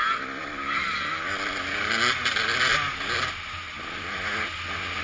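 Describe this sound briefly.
KTM dirt bike engine heard from a helmet-mounted camera, revving up and down again and again as the rider accelerates, shifts and backs off through the turns.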